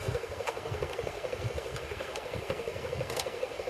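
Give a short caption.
Radio-controlled model paddle steamer under way.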